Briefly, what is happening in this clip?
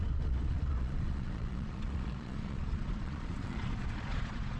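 2009 Ford F-250 pickup running, heard from the cab.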